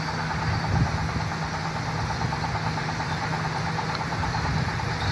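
An engine running steadily, a constant hum with a regular fast pulse.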